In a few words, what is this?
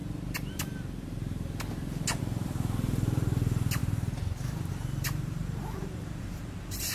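engine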